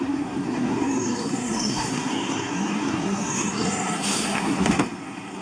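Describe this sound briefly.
Automated side-loader garbage truck at work: its diesel engine runs and revs up and down as the hydraulic arm lifts a wheeled trash cart and dumps it into the hopper, with a hiss of air brakes and a few knocks of the cart against the truck.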